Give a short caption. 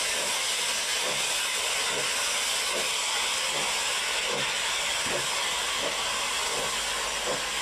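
An 1861 R. Stephenson & Co. steam locomotive working slowly: a loud hiss of escaping steam that eases off.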